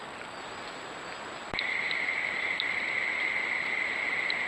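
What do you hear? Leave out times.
Trail camera clips' own recorded audio: a faint steady hiss with a constant thin high tone, broken by a click at each cut between clips.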